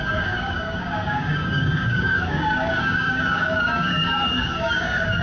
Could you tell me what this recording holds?
Soundscapes > Urban
GREENLINE 002 LOOPED
The sound of an MBTA Green Line train in downtown Boston screeching as it rounds a corner. This sound is looped smoothly.
subway, screeching